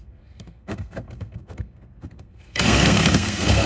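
Small 12-volt air compressor of a valvetronic exhaust valve controller switching on about two and a half seconds in and running steadily, powered from the cigarette lighter for a test. Light handling clicks come before it.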